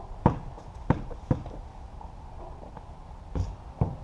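Basketball bouncing on a concrete patio: three dribbles in the first second and a half, then two more thuds near the end.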